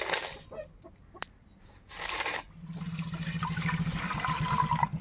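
Water poured into a steel bowl of dried red chillies: two short splashing gushes, then a steady pour from about three seconds in that stops just after five seconds. Under the pour a low, evenly pulsing engine starts up and keeps running.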